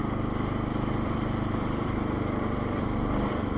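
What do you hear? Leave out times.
Murray riding lawn mower's small engine running steadily under way at cruising speed, an even engine note with no change in pitch.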